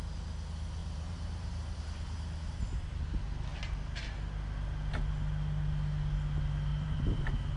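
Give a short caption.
Diesel engine of a long-nose semi-tractor running at low revs as it pulls a curtain-side trailer slowly past, a steady low rumble with a faint high whine over it and a few light knocks.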